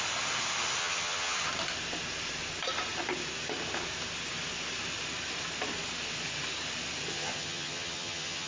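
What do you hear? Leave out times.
A steady, steam-like hiss with a faint low hum beneath it, from the café's equipment.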